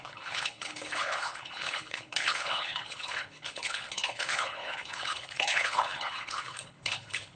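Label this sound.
spoon and mortar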